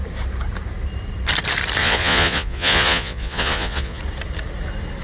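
Clear plastic bag of fried tapioca chips crinkling as it is handled, in a run of irregular rustles from about one and a half seconds in to nearly four seconds.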